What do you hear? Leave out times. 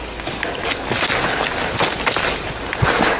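Footsteps through woodland leaf litter and twigs, with irregular crunches and crackles.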